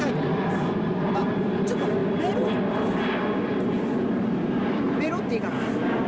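An airplane flying overhead: a loud, steady low drone.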